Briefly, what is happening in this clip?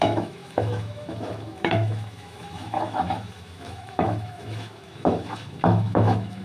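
Spatula stirring and scraping a thick ground spice paste frying in oil in a non-stick pan, over a soft sizzle.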